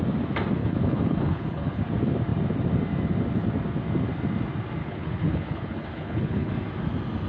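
Diesel excavator engines running at a construction site, with wind buffeting the microphone in uneven gusts; one sharp click about half a second in.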